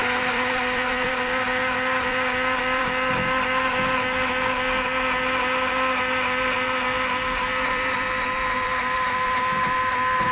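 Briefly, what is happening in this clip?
LEGO Power Functions electric motor running continuously with a steady whine, driving a LEGO Technic chain-and-sprocket lift through plastic gears.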